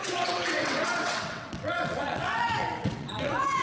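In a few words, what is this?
basketball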